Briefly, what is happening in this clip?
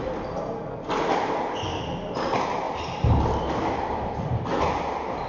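Squash rally.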